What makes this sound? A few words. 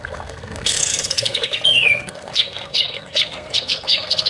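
songbird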